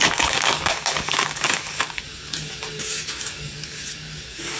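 Crinkling of a baseball card pack wrapper as it is peeled open and pulled off the stack of cards, a dense crackle for about two seconds that then fades to quieter handling.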